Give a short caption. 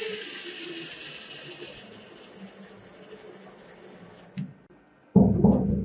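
A power drill drives a screw into a pine board.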